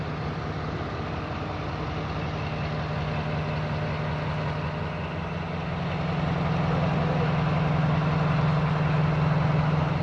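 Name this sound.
locomotive engine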